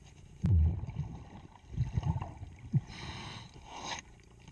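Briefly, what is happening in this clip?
Scuba diver breathing through a regulator underwater.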